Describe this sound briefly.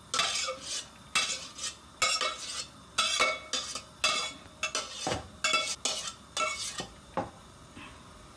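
A spoon stirring and knocking against a large plastic mixing bowl while a vegetable dressing is mixed by hand.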